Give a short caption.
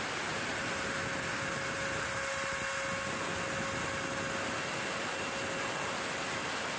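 Router spindle of a home-built CNC mill running at a steady high-pitched whine as it cuts a plaster mold, with a shop vacuum's dust-collection hose running alongside.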